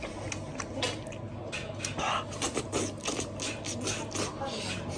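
Close-up eating sounds: meat being torn from a braised bone by hand, then bitten, sucked and chewed off it, as a run of irregular wet clicks and smacks over a steady low hum.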